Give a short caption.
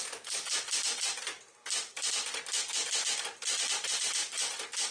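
Smith-Corona Electra 120 electric typewriter typed on at a fast, steady pace: rapid key and typebar strikes over its steady motor hum, with brief pauses.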